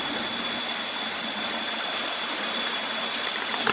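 Steady, even rush of a flowing stream, with a thin steady high tone over it and a small click near the end.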